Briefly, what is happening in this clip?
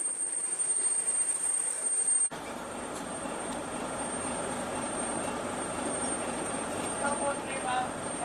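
Jet airliner noise at the stand.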